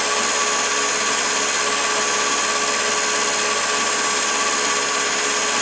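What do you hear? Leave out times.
Film projector running: a steady whirring hum with a faint high whine, unchanging throughout.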